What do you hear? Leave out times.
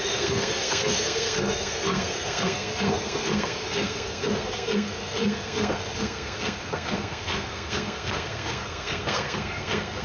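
LMS Jubilee class three-cylinder 4-6-0 steam locomotive 45699 'Galatea' pulling away slowly with its train: steam hissing, and the sound growing louder as it draws past.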